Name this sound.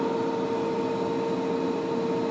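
machine engine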